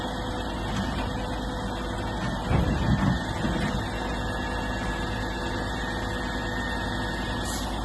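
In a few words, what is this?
log loader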